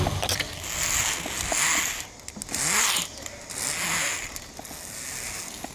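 Footsteps and harness gear rustling and scraping about once a second, with a few light clicks, as someone crosses a suspended wooden plank-and-cable bridge.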